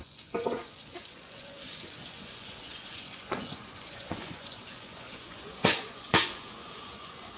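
Outdoor ambience with short, high bird chirps every second or so. A thump in the first moment and two sharp clicks a little after the middle.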